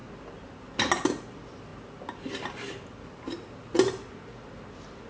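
Scattered metal clinks and knocks from a stainless-steel pressure cooker's lid being handled to open it, after its pressure has been let out. The clinks are short and few, and the loudest comes about three and a half seconds in with a brief ring.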